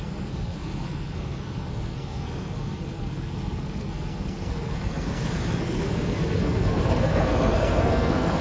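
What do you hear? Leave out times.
Mark VII car wash spraying water and soap over a car, heard from inside the cabin.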